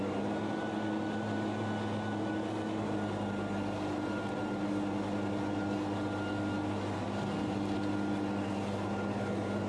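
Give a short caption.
Echo PB-580T backpack blower's two-stroke engine running steadily at high throttle.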